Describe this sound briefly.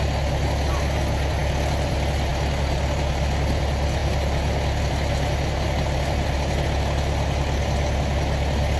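Vehicle engine idling, a steady low hum that holds unchanged throughout.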